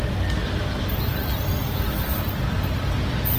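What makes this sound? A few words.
diesel locomotive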